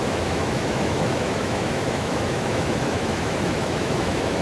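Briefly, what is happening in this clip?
Rushing white water of a highland river cascading over a small rock fall into a pool, a steady, unbroken roar.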